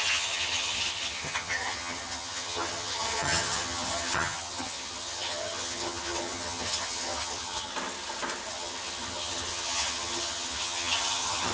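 Burger patties sizzling in hot oil in a nonstick frying pan as they are turned over, with a plastic spatula scraping and knocking against the pan; two sharper knocks come about three and a half seconds in.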